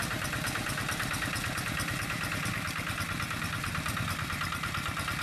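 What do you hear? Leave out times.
Kubota single-cylinder diesel engine of a Quick two-wheel hand tractor running steadily under ploughing load, an even, fast chug.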